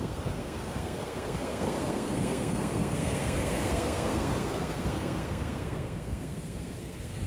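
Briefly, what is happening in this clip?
Ocean shore-break waves crashing and washing up the beach in rolling surges.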